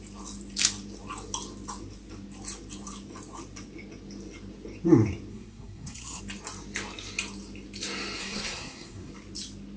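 Close-up chewing and crunching of crisp food, heard as a run of soft irregular clicks. About five seconds in comes one short sound falling steeply in pitch, the loudest moment.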